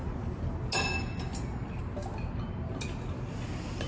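Eating utensil clinking against a ceramic bowl: one sharp, ringing clink about a second in, then two fainter taps later, over a low steady room hum.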